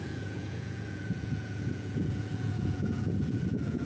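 Honda Gold Wing's flat-six engine idling steadily, with uneven low rumbling that grows louder over the second half.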